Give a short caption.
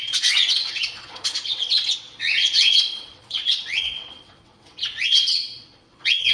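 Several budgerigars chirping in quick runs of short, varied notes, the runs broken by brief pauses.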